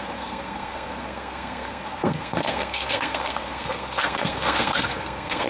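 Handling noise: a run of rustles, light knocks and clicks as things on a cluttered bench are handled and moved. It starts about two seconds in and is loudest just before the end.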